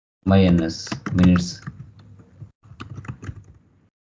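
Computer keyboard being typed, a run of separate key clicks, with a brief voice in the first half.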